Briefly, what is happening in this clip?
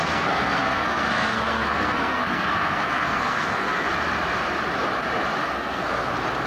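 City street traffic: cars and trams passing close by, a steady traffic noise with engine hum.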